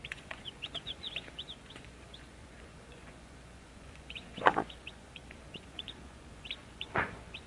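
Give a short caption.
Newly hatched chicks peeping, many short high cheeps all through.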